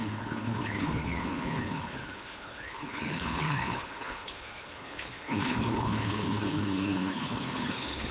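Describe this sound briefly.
A man snoring.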